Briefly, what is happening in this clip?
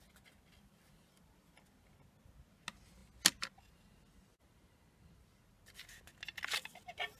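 Plastic cassette case being handled.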